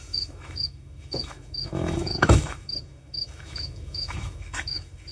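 A cricket chirping steadily, about two short high-pitched chirps a second, with a single sharp knock about two and a half seconds in.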